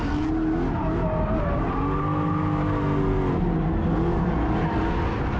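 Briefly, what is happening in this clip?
Drift car's engine heard from inside the cabin, its revs rising and falling through the slide, with tires squealing on the track.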